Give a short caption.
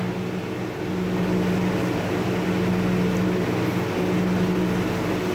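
A steady low machine hum with a few held tones, over which come scattered light knocks and clicks of food and a plate being handled while a tortilla wrap is filled and folded.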